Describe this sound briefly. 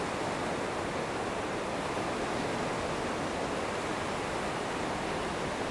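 Rough, storm-driven ocean surf breaking on a beach and washing around the pilings of a wooden pier: a steady rush of whitewater with no single wave standing out.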